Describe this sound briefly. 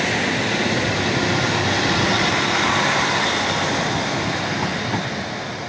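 Northern Class 155 diesel multiple unit passing along the platform at close range.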